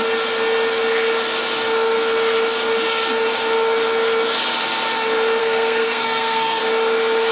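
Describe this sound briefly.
A CNC router's high-speed spindle running steadily with a constant high whine while it cuts shapes out of a foam sheet. The drive motors add shorter low tones that start, stop and change pitch as the cutter moves from line to line.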